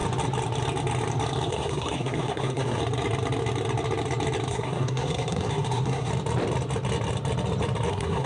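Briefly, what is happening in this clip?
Twin-turbo LSX V8 of a drag-race Chevy Silverado running loud and steady.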